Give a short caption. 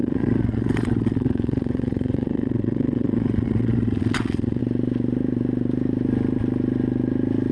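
Single-cylinder four-stroke engine of a 125cc Welsh Pit Bike running under load off-road, its revs rising and falling.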